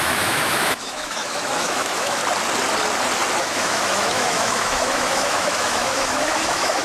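Fast-flowing floodwater rushing, a steady dense noise; about half a second in it cuts abruptly to a slightly quieter, duller rush of water.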